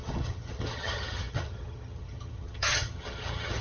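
Canon DSLR shutter firing once, a sharp click about three seconds in. Before it come a couple of soft low thumps, over a low steady hum.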